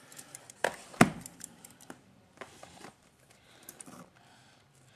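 Scissors and a cardboard trading-card box being handled while picking at a hard-to-open sticker seal: scattered clicks, light scraping and small knocks, the loudest a sharp knock about a second in.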